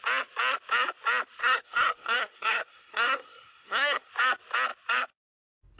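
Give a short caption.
Domestic ducks quacking.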